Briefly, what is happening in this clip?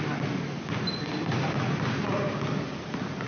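Basketball dribbled hard and fast on a hardwood gym floor, each bounce echoing in the hall.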